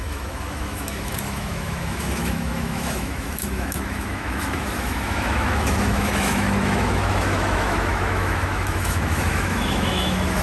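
Steady low rumble of passing road traffic, swelling about five and a half seconds in and easing off again. Two sharp knocks of a knife against the wooden chopping block come about three and a half seconds in.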